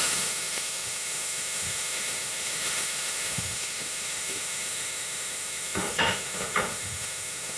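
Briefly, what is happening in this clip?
Still-moist wild mushrooms sizzling in oil in a stainless steel sauté pan on a gas burner as their liquid cooks off.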